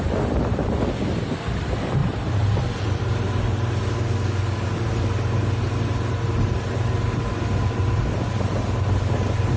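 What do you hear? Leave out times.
Strong wind buffeting the microphone and choppy water rushing past a moving boat.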